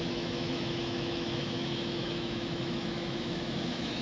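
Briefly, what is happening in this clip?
Linden Sandingmaster SA-3200-1350 wide-belt sander running, a steady mechanical hum and whir.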